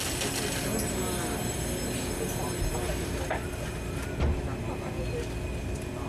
Fengyuan, Taichung - On the train